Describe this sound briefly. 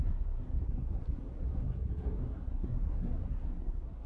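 Wind buffeting the microphone on the deck of a moving boat: a steady, fluttering low rumble, with the boat's engine and the water underneath.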